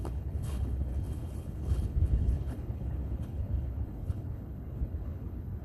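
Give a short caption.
Wind buffeting the microphone in a low, uneven rumble, with scattered light crackles and ticks of footsteps through grass and brush.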